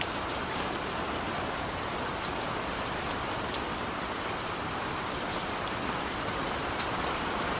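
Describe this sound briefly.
Steady rain: an even hiss with scattered sharp ticks of drops.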